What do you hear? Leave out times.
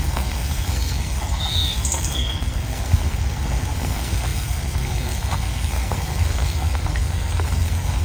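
Chickpea falafel patties frying in a pan of hot oil over a wood fire, sizzling steadily, with a few short bird chirps and a low rumble underneath.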